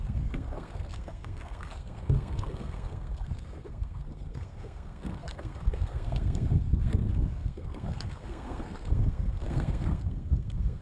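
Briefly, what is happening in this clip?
Kayak paddled across choppy lake water: waves slap and splash irregularly against the hull and paddle blades dip in, under heavy wind noise on the microphone.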